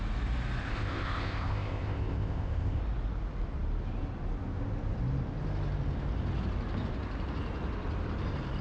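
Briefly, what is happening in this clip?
Street traffic with cars passing on the road.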